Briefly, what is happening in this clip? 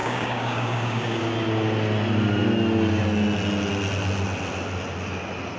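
Formations of twin-engine propeller aircraft flying low overhead, their engines and propellers droning loudly, the pitch sliding as they pass.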